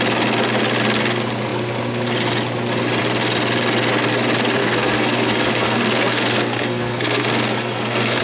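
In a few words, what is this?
wood lathe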